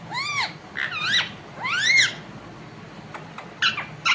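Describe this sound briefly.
Rose-ringed parakeet calling: a string of short arching chirps.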